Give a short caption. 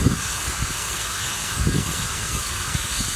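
Cordless drill with a spiral paddle mixer running steadily, stirring wet fishing groundbait in a bucket, with irregular low knocks and churning from the paddle in the mix.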